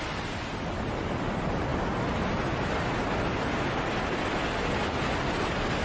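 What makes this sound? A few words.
sea waves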